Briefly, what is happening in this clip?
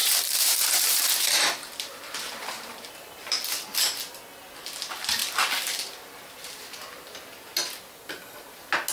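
Plastic packaging crinkling as a paintbrush set is unpacked, mixed with clicks and taps of brushes being set into a plastic brush holder.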